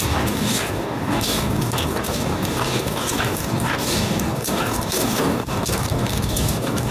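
Two pit bull puppies play-fighting, making short vocal sounds through the tussle, with a few sharp, louder ones about four and a half seconds in.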